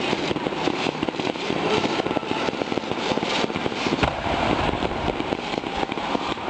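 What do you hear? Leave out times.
Fireworks display.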